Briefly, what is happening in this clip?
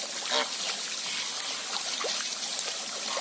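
Steady trickling and splashing water as domestic geese bathe in a pond.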